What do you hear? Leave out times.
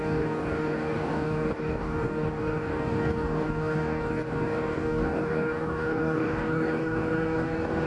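Kawasaki Z1000 inline-four running through an open, unsilenced Atalla 4-into-1 exhaust, holding a steady drone at constant highway cruising speed.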